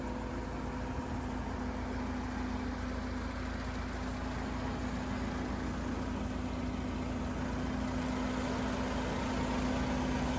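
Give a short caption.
Lincoln SA-200 DC arc welder's engine running steadily.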